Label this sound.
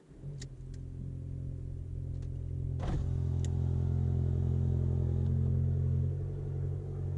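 car engine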